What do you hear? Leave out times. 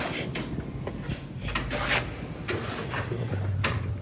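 A door being opened and closed, with a series of knocks and clicks and the rustle of the phone being handled.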